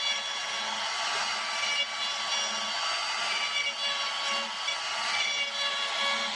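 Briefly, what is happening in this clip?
Maktec trim router running at full speed while its bit cuts a hinge recess into the edge of a wooden door: a steady high-pitched whine with the hiss of wood being cut.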